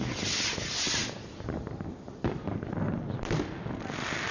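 Aerial fireworks going off: two bursts of hissing crackle in the first second or so, sharp bangs about two and a half and three and a half seconds in, and a rushing hiss near the end.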